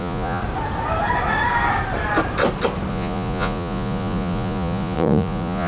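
A rooster crowing once in the background, one long call of about a second and a half starting about half a second in. Then a few sharp clicks and, near the end, a louder knock.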